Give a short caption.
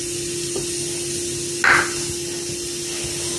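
Boiled potatoes being emptied from a plastic bowl and pressed by hand onto a plate. A steady low hum runs throughout.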